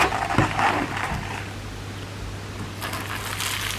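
Paper napkin crinkling and rustling as it is handled around a pastry on a china plate, with a light knock about half a second in. A softer rustle follows near the end.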